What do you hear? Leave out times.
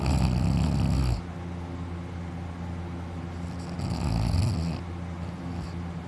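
A man snoring loudly in deep sleep, lying on his back with his mouth open, his throat and uvula vibrating.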